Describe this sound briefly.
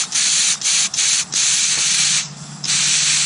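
About nine short hissing puffs of breath blown into the fuel inlet of a Briggs & Stratton float carburetor, testing whether the float's needle valve shuts off the flow.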